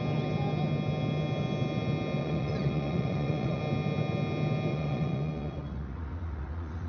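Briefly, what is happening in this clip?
Jet airliner engines heard from inside the cabin during the climb after takeoff: a loud, steady engine sound with a whine of several steady high tones over a strong low hum.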